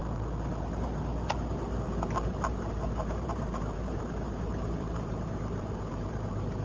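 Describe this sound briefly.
Vehicle engine and cabin noise while driving slowly over a rough sandy track.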